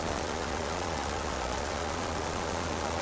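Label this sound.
engine room machinery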